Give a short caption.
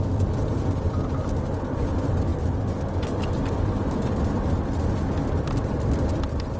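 Steady rain on the roof and windshield of a moving car, mixed with a low tyre and road rumble, heard from inside the cabin.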